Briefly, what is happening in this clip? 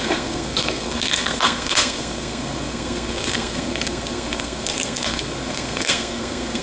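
Trading cards being handled and sorted.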